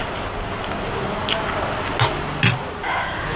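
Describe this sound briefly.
A metal spoon clicking and scraping against a plate as food is scooped up, with mouth-eating sounds between. There are about ten sharp clicks.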